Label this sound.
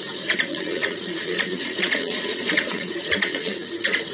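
hummingbird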